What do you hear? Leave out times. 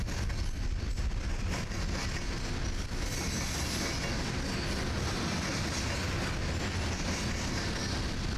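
Freight train of covered grain hopper cars rolling past at close range: a loud, steady rumble with clattering wheels on the rails.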